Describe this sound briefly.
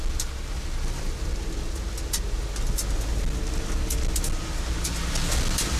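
A vehicle driving over a rough unpaved forest road: a loud, steady low rumble with stones and gravel clicking sharply and irregularly against it.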